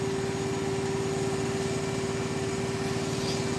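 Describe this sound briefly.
Portable bucket milking machine's vacuum pump running steadily while the teat cups milk a cow, a constant even hum with one strong steady tone.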